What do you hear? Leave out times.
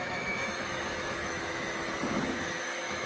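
Handheld electric mixer beating strawberry frosting in a glass bowl.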